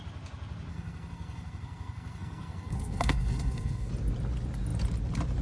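Car driving on an off-road track, its engine running with a steady low hum. About halfway through it gets louder, with several sharp knocks and rattles.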